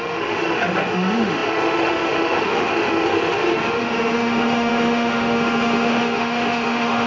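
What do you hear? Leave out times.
Electric countertop blender running steadily at full speed, blending guava with ice cubes, milk and water into juice, with a constant motor hum under the whir of the jar.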